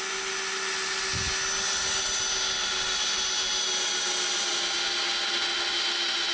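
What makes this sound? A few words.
power drill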